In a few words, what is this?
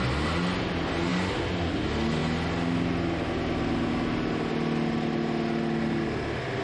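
car engine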